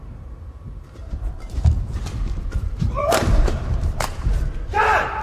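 Badminton doubles rally: sharp racket hits on the shuttlecock come quickly one after another from a couple of seconds in. There are shouts around three seconds in and again near the end as the point is won.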